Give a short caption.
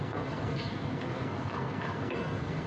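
A spatula stirring and scraping a thick coconut-and-sugar barfi mixture in a pan, with irregular clicks and scrapes against the pan over a steady low hiss. The mixture has cooked down to the stage where it leaves the sides of the pan.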